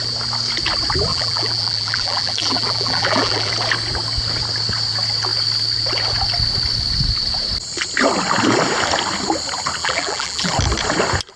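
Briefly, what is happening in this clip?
Kayak paddle strokes dipping and splashing in river water at a steady pace, over a steady high insect buzz.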